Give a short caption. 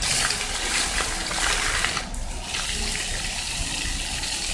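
Ground-level floor fountain: many water jets shooting up from grates in the paving and falling back, splashing steadily on the wet stone.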